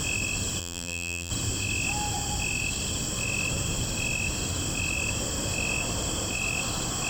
介達國小, 金峰鄉正興村, Taitung County - Evening at school
Evening at school, traffic sound, Frog croak, Insect cry, Dog barking
Zoom H2n MS+XY